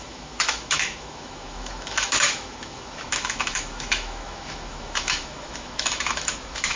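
Typing on a computer keyboard: irregular keystrokes in short runs, with one louder keystroke about two seconds in.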